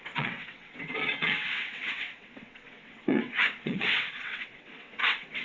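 Irregular knocks and scrapes of a length of wood being handled against a concrete block wall and window frame, with one sharp knock about three seconds in.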